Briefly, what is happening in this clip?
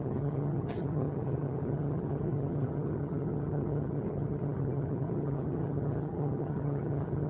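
Steady cabin noise of an airliner in flight: engine and airflow noise with a low hum.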